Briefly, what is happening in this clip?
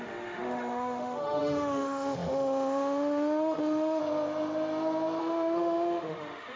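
Hill climb race car engines revving hard, the pitch climbing and dropping again and again through gear changes as several cars pass in turn.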